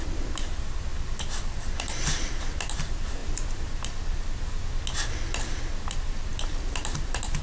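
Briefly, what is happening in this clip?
Computer keyboard keys and mouse buttons clicking at an irregular pace, with a steady low hum underneath.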